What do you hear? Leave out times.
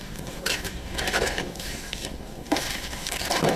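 Split firewood logs knocking and scraping as they are handled and set onto a woodpile: a few short wooden clunks spread through.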